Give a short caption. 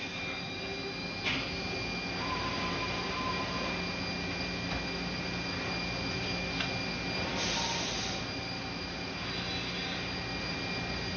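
Okuma Multus U4000 multitasking CNC lathe moving its axes with no workpiece in the chuck. Servo drives whine at steady high pitches that glide down as the B-axis milling head slows and swivels, with a few short bursts of hiss.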